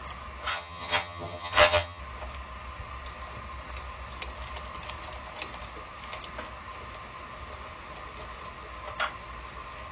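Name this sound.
wrench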